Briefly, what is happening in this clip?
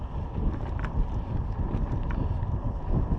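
Wind buffeting the microphone of a bicycle-mounted action camera as the bicycle rolls along a rough dirt road, its tyres rumbling over the ground.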